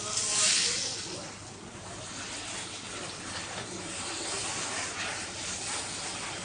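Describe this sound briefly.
Food sizzling on a hot cooking surface, a continuous frying hiss.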